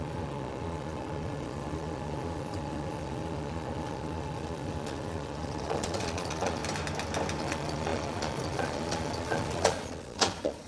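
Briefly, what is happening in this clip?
Cylinder honing machine running a hone with 600-grit CBN stones in an engine block bore: a light finishing pass of a few strokes to set the cylinder wall's surface finish.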